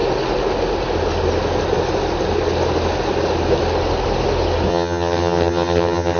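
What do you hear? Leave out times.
Small rocky stream rushing and babbling steadily over stones and little riffles.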